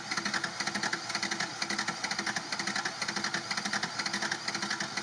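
A pickup truck's engine being cranked over by its starter in a fast, even rhythm without catching, as the driver keeps trying to restart it after it stalled in deep water.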